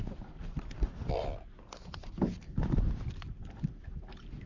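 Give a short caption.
Water sloshing and splashing as a blue catfish held in a fish lip-gripper is lowered over the boat's side and released, with scattered knocks from handling.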